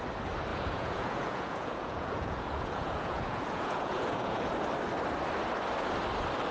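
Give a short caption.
Small Mediterranean waves washing onto a sandy beach in a steady wash that swells now and then, with a low rumble of wind on the microphone.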